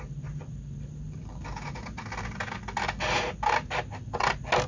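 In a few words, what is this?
paper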